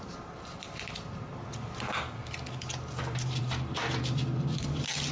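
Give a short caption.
Small hand tools scraping and clicking on an ATV engine crankcase as the old base gasket is cleaned off.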